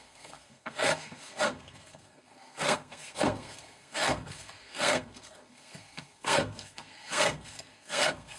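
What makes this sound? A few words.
knife cutting rope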